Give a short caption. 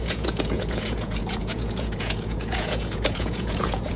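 A golden retriever crunching and chewing a green apple held out by hand, with irregular sharp crunches as it bites off pieces. A steady low hum runs underneath.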